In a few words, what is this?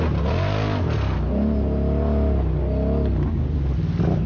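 ATV engine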